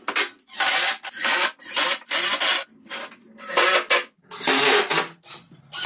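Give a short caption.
Cordless Makita drill-driver and impact driver drilling and driving screws into pine boards. It runs in a string of short bursts with pauses between them.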